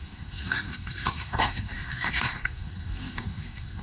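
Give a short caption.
Quick clicking and scratching of a metal-tipped stylus digging pressed eyeshadow out of the pans of a plastic makeup palette, the powder crumbling.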